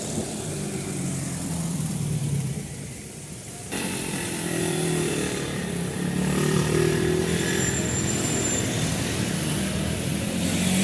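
Road traffic: car, truck and motorcycle engines running and passing close by, their low hum rising and falling. The sound changes abruptly about three and a half seconds in.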